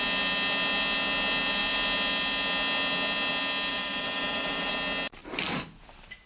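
AC TIG welding arc on thin-wall aluminium tube, a steady buzz that cuts off abruptly about four and a half seconds in; a faint knock follows.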